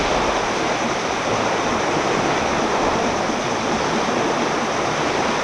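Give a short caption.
Steady wash of wind and small waves on a sandy shore, with no tones or distinct events.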